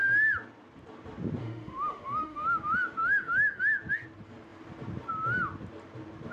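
A man whistling an imitation of an Asian koel's call: a held note that drops off, then a run of about nine short rising-and-falling notes that climb higher, then two more single notes near the end.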